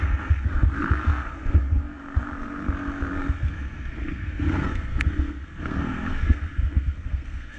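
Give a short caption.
KTM 250 SX-F motocross bike's 250 cc four-stroke single-cylinder engine racing, its revs rising and falling again and again.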